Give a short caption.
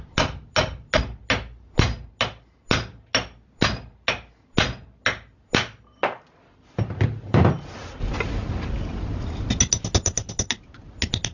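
Hammer blows on steel tools against a rusty sledgehammer head, knocking the old wooden handle remains out of the eye.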